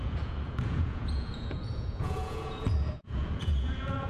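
A basketball dribbled and bouncing on a hardwood gym floor during a game, with the short squeaks of sneakers on the court. It echoes in a large gym hall.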